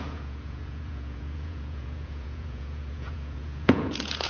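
Steady low background hum, broken by a short knock at the start and a sharp knock about four seconds in as a new engine piston is picked up, then the crinkle of its paper wrapping being pulled open.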